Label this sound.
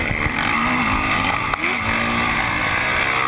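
dirt bike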